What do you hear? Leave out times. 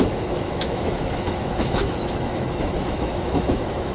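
A KiHa 40 diesel railcar running along the line, heard inside the passenger cabin: a steady rumble of engine and wheels.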